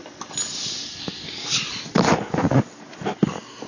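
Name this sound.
computer keyboard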